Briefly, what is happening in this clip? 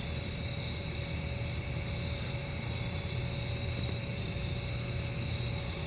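Night insects chirring steadily in a continuous high, faint chorus, over a low rumble that swells slightly late on.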